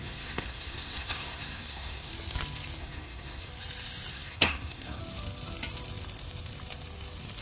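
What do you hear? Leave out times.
Grated-potato patties frying in hot oil in a wide metal pan.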